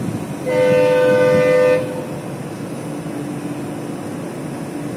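Indian Railways locomotive horn sounding one steady blast of just over a second, over the train's steady low rumble.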